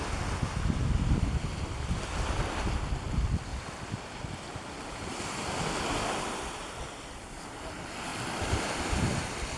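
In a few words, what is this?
waves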